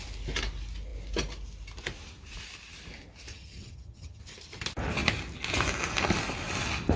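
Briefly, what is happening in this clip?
Thin reflective plastic film being handled and unrolled, crinkling and rustling.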